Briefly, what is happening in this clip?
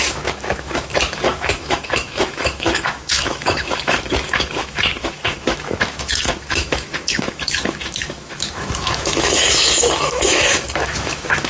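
Close-miked biting and chewing of sauce-glazed fried chicken drumstick meat, with many small wet clicks and crunches.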